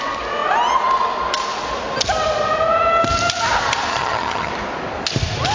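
Kendo fighters' kiai: long drawn-out shouts, each sliding up and then held, two voices overlapping. Sharp clacks of bamboo shinai striking one another cut across them, and near the end come a couple of thumps from stamping feet on the wooden floor.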